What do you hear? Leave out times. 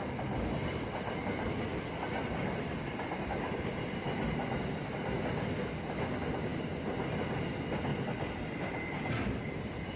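Freight train of empty flat wagons passing at speed: steady rumble and clatter of the wagons' wheels over the rails, with a faint high wheel squeal and a couple of sharp knocks.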